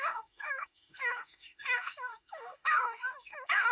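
Grey francolins (teetar) calling: a quick series of about ten short notes, two or three a second, loudest near the end.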